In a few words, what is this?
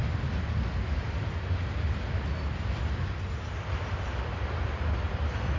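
locomotive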